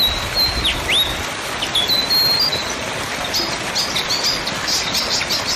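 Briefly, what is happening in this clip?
Sunda pied fantail calling.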